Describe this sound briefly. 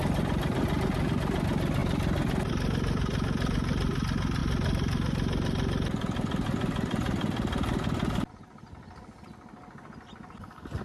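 Farm tractor's diesel engine running as the tractor drives along, with a steady, fast low chugging.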